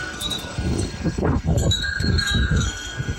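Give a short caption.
Tubular wind chime ringing in gusty wind, its tubes sounding in repeated clusters of clear, sustained notes.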